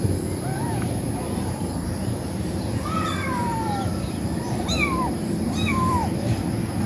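Kittens mewing: about four or five thin, faint mews, each falling in pitch, the longest about two and a half seconds in.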